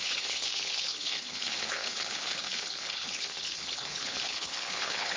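Crushed garlic and chopped green chillies sizzling steadily in hot oil in a kadhai as a wooden spatula stirs them: the tempering (phodni) frying.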